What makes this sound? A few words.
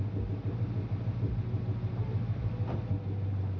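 car engine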